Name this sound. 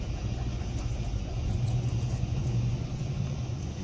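wind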